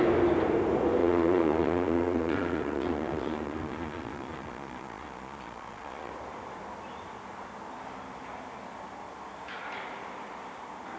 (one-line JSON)
{"title": "City of Brussels, Belgium - Listening to trains through a metal fence and contact microphones", "date": "2013-03-27 15:55:00", "description": "I attached two contact microphones (both made by Jez Riley French) onto the metal fence at the back of the skateboarding park, in order to listen to the vibrations of trains passing. The metal fence collects many other environmental sounds, so that as you stand and listen to the contact microphones you hear not only the trains but also the atmosphere of the skateboarding park.", "latitude": "50.84", "longitude": "4.35", "altitude": "30", "timezone": "Europe/Brussels"}